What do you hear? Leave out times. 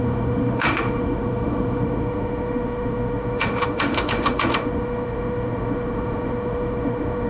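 Keys of a 1973 Tektronix 31 programmable desktop calculator being pressed, clicking over the machine's steady hum.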